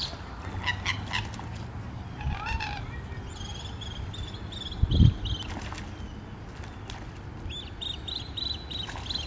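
Common gallinules fighting on the water: splashing and wing-flapping, with short, sharp clucking calls.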